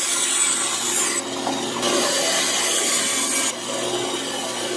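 Bandsaw running with a steady hum while its blade cuts into a small wooden block. The high hiss of the cut drops away about three and a half seconds in, and the saw keeps running.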